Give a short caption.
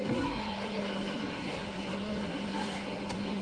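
Bosch stand mixer running steadily, its motor humming as the wire whisk beats eggs and sugar into a creamy batter, with a few faint ticks now and then.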